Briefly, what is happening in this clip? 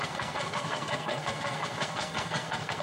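Vintage tractor engine running with a fast, even chugging beat.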